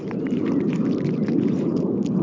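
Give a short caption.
Cats chewing and eating cooked carp close to a microphone clipped to their plastic bowl: irregular wet smacks, licks and small crunches.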